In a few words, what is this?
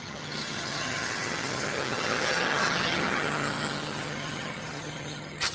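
wind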